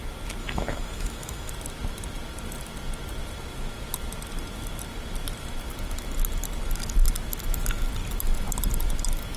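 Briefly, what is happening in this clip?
Popping candy in a mouthful of Baskin-Robbins Shooting Star ice cream crackling and snapping in the mouth as it is chewed.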